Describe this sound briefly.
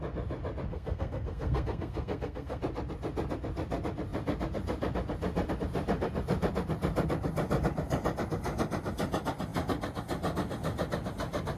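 Former Commonwealth Railways steam locomotive NM25 working hard as it passes at close range.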